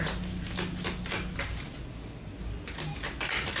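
A tarot deck being shuffled by hand: a run of quick papery card rustles, a short lull a little past the middle, then more rustles.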